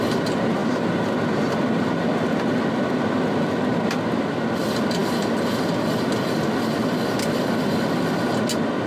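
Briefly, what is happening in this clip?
Steady flight-deck noise of a Boeing 737-800 on approach: an even rush of airflow and engine noise with several steady hum tones in it, and a few short patches of high crackle.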